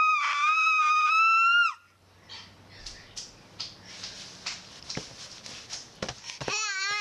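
A baby squealing: one long, high-pitched squeal that rises at the start and holds for about two seconds. Then a stretch of faint clicks and rustles, and near the end a wavering, warbling vocal sound whose pitch goes up and down.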